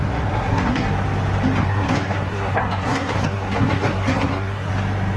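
Mini excavator's diesel engine running steadily while its steel tracks clank and knock on the truck's loading ramps as it drives down off the flatbed, with a run of sharp knocks through the middle, two of them loudest.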